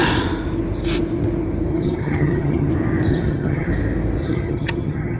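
Outdoor background: a steady low hiss with faint bird chirps, a brief rush of noise at the start and a sharp click about four and a half seconds in.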